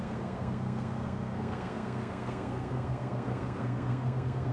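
A 32-foot Intrepid's engines hold a steady hum at planing speed while wind and water rush past the hull as it runs with the swells.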